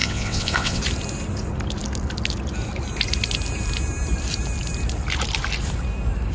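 Water pouring from a plastic jug, dripping and splashing over a hand-held fish into shallow water. A sharp click about half a second in.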